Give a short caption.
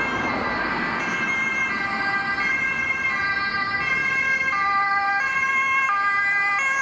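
Two-tone hi-lo sirens of an ambulance and a police car close behind it on an emergency run, their alternating notes overlapping out of step.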